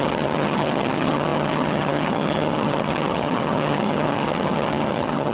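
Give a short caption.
Heavy rain and hail falling on a car's roof and windscreen, heard from inside the cabin as a loud, steady noise.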